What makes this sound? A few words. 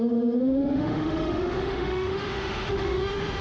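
vehicle engine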